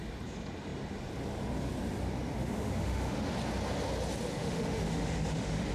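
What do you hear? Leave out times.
Honda VT125 Shadow's small V-twin engine idling steadily.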